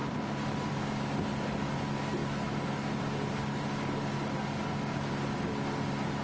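Outboard motor driving a boat along at a steady speed, its drone holding one pitch throughout, under a constant rush of wind and water.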